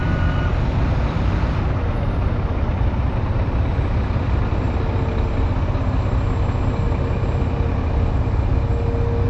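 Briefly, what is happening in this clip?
Diesel engine of a 2011 Mack GU713 quad-axle dump truck running steadily with the dump body raised.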